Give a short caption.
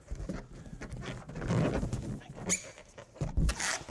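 Long latex modelling balloons being handled: rubbing and rustling.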